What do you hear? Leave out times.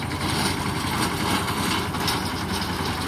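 A 16 hp compact tractor's engine running under load as its 4-foot, 24-blade rotavator churns dry soil, with a dense crackle over a steady hum.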